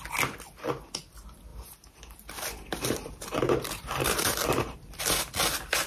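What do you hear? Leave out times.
Close-up biting and chewing of hard freezer frost.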